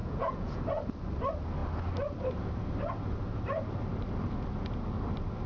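Excited dog giving short, high yelping whines, roughly two a second, over the steady low drone of a moving car.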